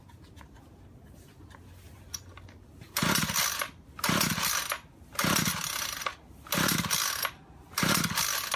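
Two-stroke petrol strimmer being pull-started: five hard pulls on the recoil starter cord, each a short whirring rush that drops in pitch as it slows, without the engine catching. The engine is cold and on choke.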